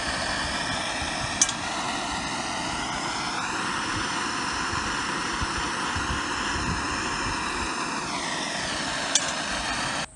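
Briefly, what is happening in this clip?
Handheld gas blowtorch flame hissing steadily while heating steel screws to blacken them, with two sharp clicks along the way.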